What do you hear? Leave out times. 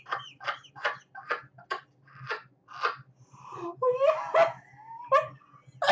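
Man laughing hard in rapid short bursts, with a few drawn-out voiced cries in between.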